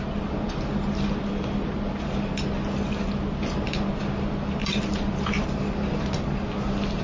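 Fingers squishing and mixing rice with chicken curry on a plate, with a few light clicks against the plate, over a steady low hum.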